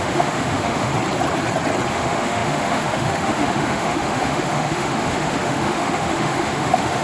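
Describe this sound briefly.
A shallow stream spilling over rocks in a small cascade: a steady, even rush and splash of water.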